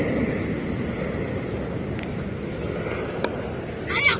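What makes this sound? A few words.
cricket bat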